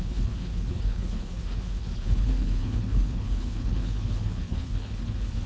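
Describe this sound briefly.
Deep, steady machine rumble with a faint hum over it, part of an ambient sound piece built from field recordings of machinery.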